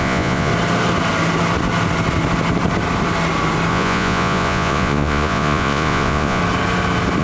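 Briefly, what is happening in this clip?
Yamaha VMax 250 hp four-stroke V6 outboard running under load at a steady, unchanging speed while towing a skier, with wind on the microphone and the rush of water.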